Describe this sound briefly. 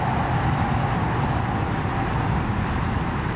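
Delta CRJ900 regional jet's two rear-mounted GE CF34 turbofan engines at takeoff power as it climbs out overhead. The jet noise builds steadily louder.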